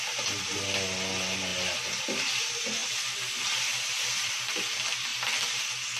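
Pork cubes browning in a little oil in a nonstick frying pan: a steady sizzle, with the spatula clicking and scraping against the pan now and then as the pieces are stirred and turned.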